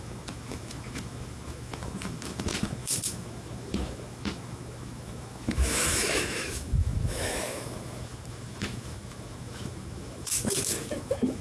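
Handling noise from a phone camera: scattered sharp clicks and taps, with a rubbing, rustling noise for about two seconds in the middle as the phone is moved about.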